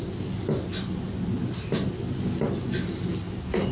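Fingers picking up fried water spinach and working it into rice on a plate: faint rustling and crackling of the greens with three sharper little clicks against the plate.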